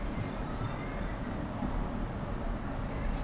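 Steady low rumble of road traffic, with a few faint, brief high squeals.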